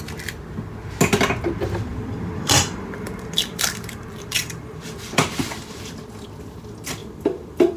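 Eggs being cracked against the rim of a stainless steel mixing bowl: a string of sharp taps and clicks, about a dozen in all, the loudest a little over two seconds in, with smaller shell cracks and clinks between.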